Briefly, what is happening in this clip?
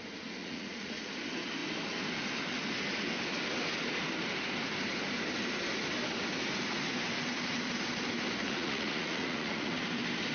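ED72 electric multiple unit passing by.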